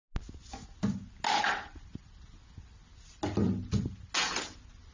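Plastic toiletry bottles knocking and clattering as a cat pushes them off a bathroom shelf: a string of sharp thuds, the loudest about one and a half seconds in and a cluster between three and a half and four and a half seconds in.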